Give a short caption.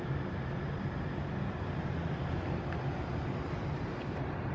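A trolley-style city transit bus's engine running steadily as the bus drives in and pulls up, mixed with the steady noise of passing city traffic.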